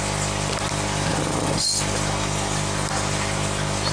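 Steady low hum of running aquarium equipment, with a few light clicks and a short hiss about two seconds in.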